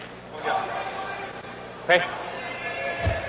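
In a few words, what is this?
crowd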